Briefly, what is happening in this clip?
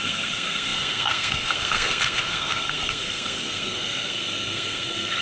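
High-pressure washer wands spraying water onto a semi truck.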